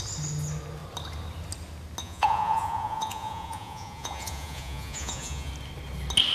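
Sparse, eerie ringing tones like struck chimes over a low steady hum: a middle tone that starts suddenly about two seconds in and slowly dies away, then a higher one near the end, with scattered faint clicks.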